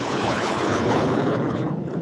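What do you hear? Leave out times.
Heritage flight formation of military jets (F-22 Raptor, F-35 Lightning II, A-10) flying with a P-51 Mustang, passing overhead.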